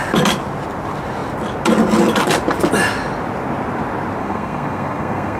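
Clicks and knocks from handling a petrol multi-tool's engine unit, a few just after the start and a cluster about one and a half to two and a half seconds in, then quiet; the engine is not running.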